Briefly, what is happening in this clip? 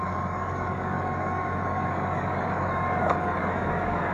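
John Deere utility tractor's diesel engine running steadily under working load as the tractor drives back and forth with its loader bucket spreading clay material, with a steady whine over the engine hum that shifts pitch a few times.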